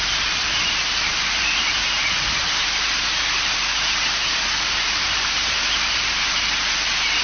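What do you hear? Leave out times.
Steady, even outdoor ambient hiss with a few faint scattered ticks; no animal calls stand out.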